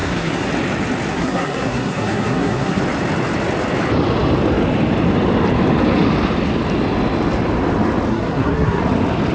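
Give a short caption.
Pickup truck engine running on an airport runway, mixed with a steady rushing noise.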